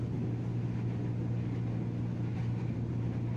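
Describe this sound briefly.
Ex-JR East 205 series electric commuter train heard from inside the car while running: a steady, loud low hum under a continuous haze of running noise.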